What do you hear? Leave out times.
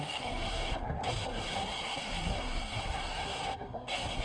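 Hydraulic chainsaw, fed about 4 gallons per minute, running steadily as it cuts through a wooden post underwater. The high part of the sound dips out briefly several times as the cut goes on.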